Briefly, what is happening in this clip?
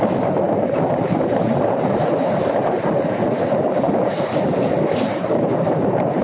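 Passenger train cars rolling along the track, heard from aboard the train: a loud, steady rumble of steel wheels on the rails.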